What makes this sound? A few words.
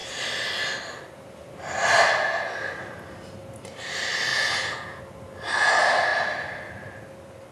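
breathing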